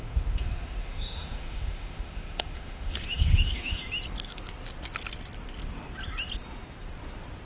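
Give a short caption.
Birds chirping outdoors, a short phrase of quick high notes repeated several times. Between them come close clicks, crackles and low rustles from handling while the hook is worked out of a small largemouth bass.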